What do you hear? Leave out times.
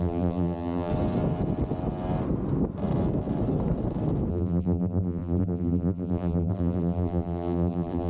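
Motorcycle engine running on the road, its pitch rising several times as it accelerates and dropping back between gears, over a continuous rush of wind and road noise.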